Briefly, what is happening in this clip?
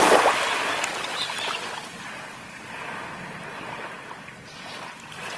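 Small waves lapping and washing up a sandy beach in calm sea.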